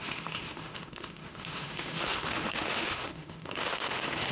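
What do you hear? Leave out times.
Paper wrapping being crumpled and pulled open by hand.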